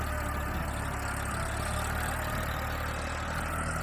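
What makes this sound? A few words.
vehicle engine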